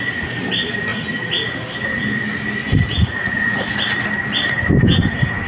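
Styrofoam food containers being handled on a table, with two dull thumps about three and five seconds in. Throughout, short high chirps repeat about two to three times a second over a steady high-pitched whine.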